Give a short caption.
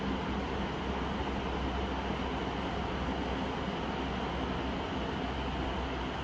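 Subway train running in a tunnel, heard from inside the car: a steady rumble and running noise.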